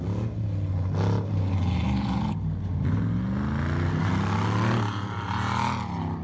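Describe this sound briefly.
Off-road rally-raid truck driving hard through scrub and passing close.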